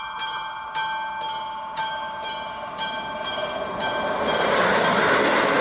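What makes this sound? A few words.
level crossing bell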